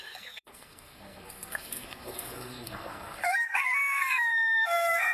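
A rooster crowing once, about three and a half seconds in: a loud call of about two seconds that holds one high note, steps down, and drops at the end.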